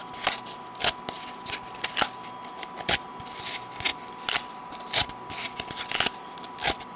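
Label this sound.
cardboard loom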